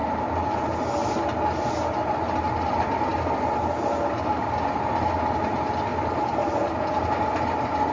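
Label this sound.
machine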